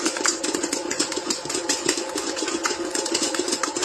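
Electric stand mixer running steadily with its dough hook kneading stiff yeast bread dough, the motor giving a constant hum over frequent knocks and rattles from the dough and bowl.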